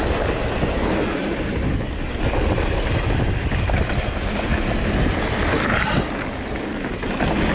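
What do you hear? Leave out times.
Wind buffeting the microphone over the continuous rumble and rattle of a mountain bike riding a dirt trail.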